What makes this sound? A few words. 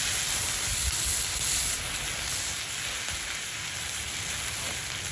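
sizzling food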